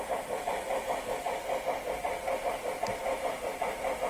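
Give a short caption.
Garden-scale model HSB steam locomotive's sound unit giving a fast, even steam-chuff rhythm as the engine runs along the track.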